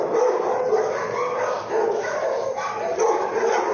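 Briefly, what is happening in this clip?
Many shelter dogs barking and yipping at once in a kennel block, a constant overlapping din without pauses.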